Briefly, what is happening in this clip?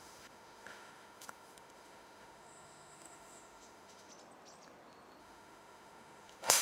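A driver striking a golf ball off the tee.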